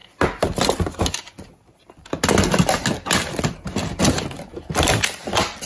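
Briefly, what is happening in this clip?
Hard plastic clacks and knocks from a translucent plastic gel blaster being handled in its cardboard box.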